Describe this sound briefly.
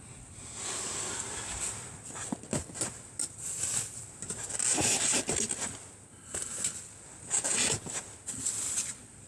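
Wooden arrows being pulled out of a foam block target: scraping and squeaking as the shafts come free.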